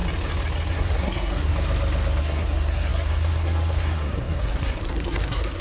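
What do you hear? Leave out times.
UTB 445 4x4 tractor's diesel engine running while the tractor drives, heard loud from inside the cab.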